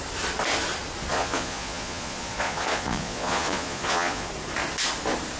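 Scattered light knocks and clicks, about eight at irregular intervals.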